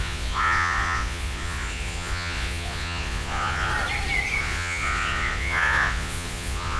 Bishops Sutton, Hampshire, UK - owls and jackdaws
This was made very early in the morning, with me and Mark both dozing in the tent and half-listening to the sounds of the early morning bird life. You can hear an owl a small distance away, our sleepy breathing, and the sound of some jackdaws. All muffled slightly by the tent... recorded with sound professionals binaural mics suspended from the top of the tent and plugged into my edirol r09.
30 April